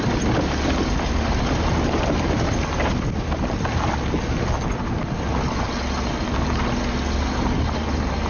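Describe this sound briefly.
Vehicle driving along a rough dirt track: a steady low engine hum under loud, even road noise.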